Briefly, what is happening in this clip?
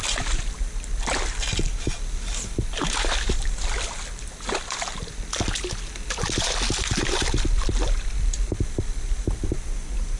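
Irregular knocks and clicks, with light water sounds, from a plastic fishing kayak and its gear being handled on the water, over a steady low rumble.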